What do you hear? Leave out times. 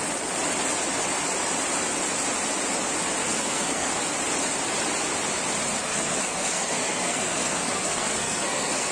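Torrential rain pouring down steadily, a dense, even rush with no let-up.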